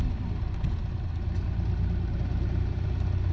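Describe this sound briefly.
Running sound of an Isuzu Erga diesel city bus heard from on board: a steady low engine and road rumble as it drives.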